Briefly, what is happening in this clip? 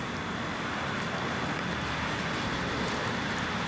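Steady outdoor background noise, an even rushing hiss that grows slightly louder.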